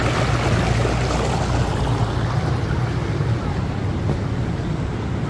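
Water spilling over a low concrete weir into a channel: a steady rushing that slowly fades over the second half.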